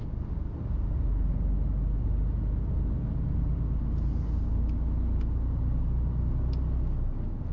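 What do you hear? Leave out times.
Mercedes Actros truck heard from inside the cab as it drives on: a steady low engine and road rumble.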